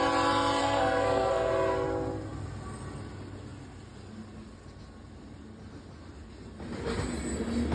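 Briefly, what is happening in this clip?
Kansas City Southern freight train with its Tier 4 diesel locomotive.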